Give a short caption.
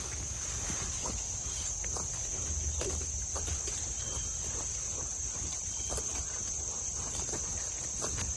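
Sheep grazing close by, tearing and chewing grass in faint, irregular clicks, over a steady high-pitched insect chorus.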